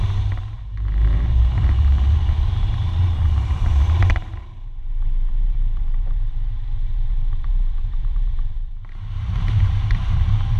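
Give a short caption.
Wind and road noise of a moving Audi A4 B9 Avant g-tron, picked up by a camera mounted behind the front grille.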